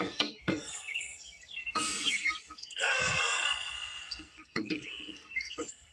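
Chickens and small birds calling and chirping, with a longer call about two and a half seconds in, over a few light metal knocks and clicks as a small-engine flywheel is worked onto its crankshaft.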